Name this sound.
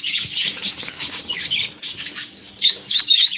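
budgerigar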